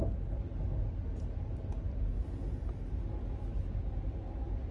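Steady low rumble of a moving train, heard from inside the passenger carriage, with a few faint clicks.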